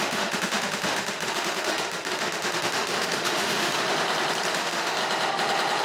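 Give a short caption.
Paintball markers firing in rapid, continuous strings, echoing in a gym hall.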